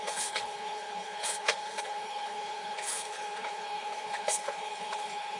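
Soft, scattered rustles and light taps of suit trouser fabric being handled and laid over a wooden pressing buck, over a steady faint hum.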